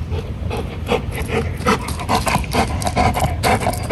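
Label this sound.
dog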